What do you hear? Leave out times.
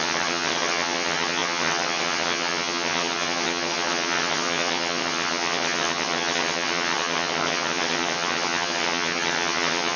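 Swollen, muddy floodwater rushing over stones: a loud, steady wash of water.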